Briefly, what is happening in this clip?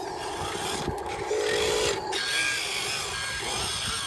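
Huina radio-controlled dump truck driving loaded over dirt: a steady whine from its small electric drive motor and gearbox over a rough hiss.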